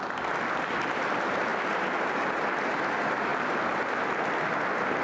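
Audience of dinner guests applauding: dense, steady clapping that breaks out suddenly and holds at full strength.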